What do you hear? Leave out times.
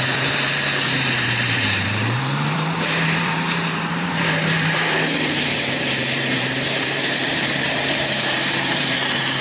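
Tracked forestry mulcher running under load.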